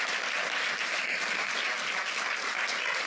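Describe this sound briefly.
Audience applauding.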